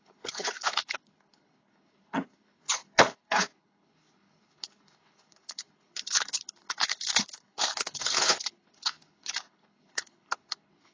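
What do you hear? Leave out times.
Basketball trading cards and their plastic packaging being handled on a table.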